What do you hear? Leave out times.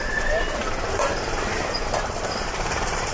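Street ambience in a small cobbled town square.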